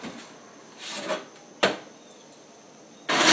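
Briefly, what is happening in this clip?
Metal cookware clanking on a stovetop: several sharp knocks of a ladle and a baking pan being handled.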